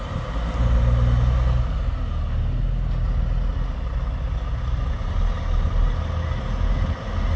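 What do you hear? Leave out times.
Heavy diesel engine of a bonneted prime mover pulling a livestock-crate road train out onto the road. The engine grows louder as the truck accelerates and drives past.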